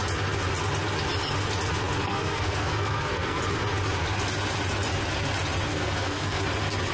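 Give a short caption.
Freshly air-fried chicken wings sizzling in the hot fryer basket over a steady low hum, with a few light clinks of a metal spoon against the basket as honey is spooned over them.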